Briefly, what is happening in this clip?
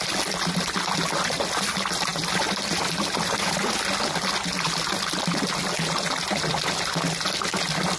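Garden pond fountain: a jet of water pouring steadily into the pond with a continuous splashing.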